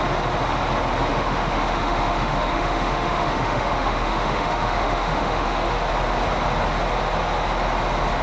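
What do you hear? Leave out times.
Irish Rail diesel train idling: a steady low engine hum with a faint high whine, unchanging in level.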